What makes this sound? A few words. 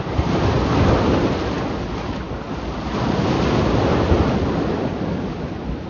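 sea waves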